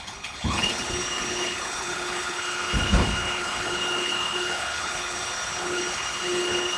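A few ratchet clicks, then a cordless DeWalt drill on a ratchet drill press switches on under a second in and runs at steady medium speed with a high whine. Its quarter-inch bit is being fed up into half-inch steel overhead, with a brief knock about three seconds in.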